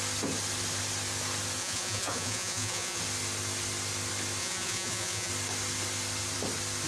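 Steady electrical hum and hiss, with a few faint short taps as a knife presses cut lines into setting sesame-jaggery brittle in an aluminium tin.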